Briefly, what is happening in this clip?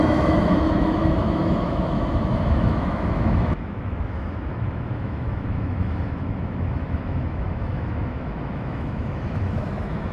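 Alstom NGT DX DD low-floor tram drawing near and passing close by.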